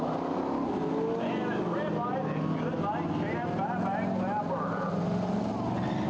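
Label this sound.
race car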